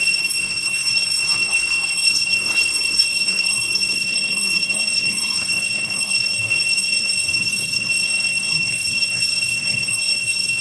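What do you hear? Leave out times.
Cicadas in the surrounding trees giving a steady, shrill whine held on one pitch, over a low rumbling background.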